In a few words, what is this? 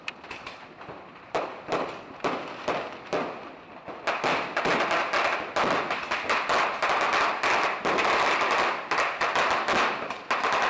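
firecracker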